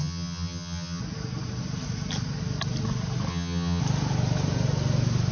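A low, steady engine hum that grows a little louder in the second half, with two sharp clicks, one just after the start and one about two and a half seconds in.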